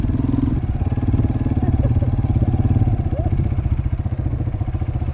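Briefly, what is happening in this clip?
Dirt bike engine running steadily under load at low speed, carrying two riders through soft sand.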